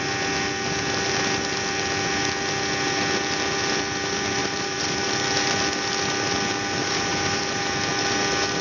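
Kawasaki ZZR250's parallel-twin engine running flat out near its 13,000 rpm top end at high road speed, a steady drone whose pitch holds level, with wind noise over it.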